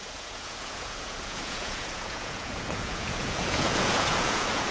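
Sea surf washing onto a sandy beach, fading in and swelling to its loudest about four seconds in before easing off. Three short sharp clicks sound over it in the second half.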